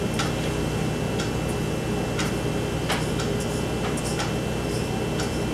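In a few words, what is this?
ticking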